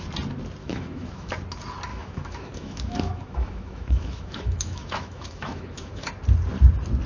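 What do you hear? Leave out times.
Hands kneading soft flour dough in a stainless steel bowl.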